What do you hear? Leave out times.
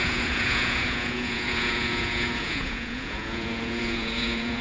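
Jet ski engine running at speed, with wind on the head-mounted microphone.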